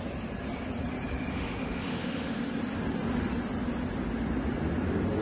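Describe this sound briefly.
Vintage Moscow Metro train starting off from the platform: a steady hiss.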